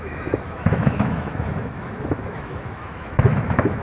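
Fireworks going off: a sharp bang about half a second in and another near the end, with smaller pops and a low rumble between.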